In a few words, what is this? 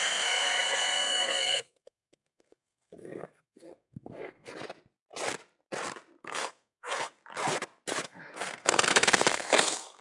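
ice auger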